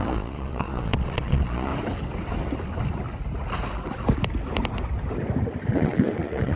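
Wind buffeting the microphone and water rushing past the hull of a Wayfarer sailing dinghy under way, with a few light clicks and knocks from the boat. The sound changes abruptly about five and a half seconds in, turning more hissy.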